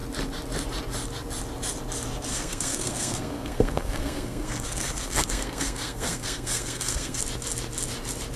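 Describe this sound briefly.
Foam ink blending tool rubbing Distress Ink onto paper in fast scrubbing strokes.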